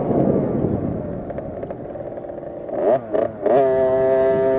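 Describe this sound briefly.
KTM SX50 minibike's 50cc two-stroke engine, heard onboard at high revs.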